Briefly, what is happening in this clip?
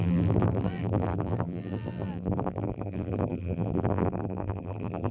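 Vehicle engine running under the mixed voices and traffic noise of a crowded street market.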